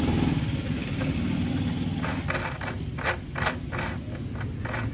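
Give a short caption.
Small, sharp plastic clicks and ticks, scattered irregularly, as plastic pieces are worked off the bolts of a child's tricycle seat bracket by hand. Under them runs a steady low motor rumble.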